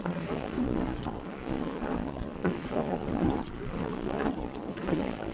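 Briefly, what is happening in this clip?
Kayak paddle strokes splashing and dripping in calm sea water, with water lapping at the hull of a Pelican Summit 100 sit-in kayak and wind buffeting the microphone.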